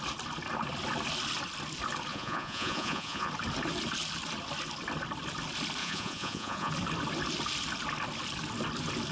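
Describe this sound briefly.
Water lapping and splashing against a kayak's hull on choppy water, a steady wash broken by many small, irregular splashes.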